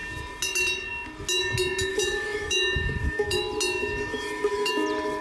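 A cow's bell clanking irregularly as the cow grazes, about one to two clangs a second, each ringing on briefly with a metallic clang.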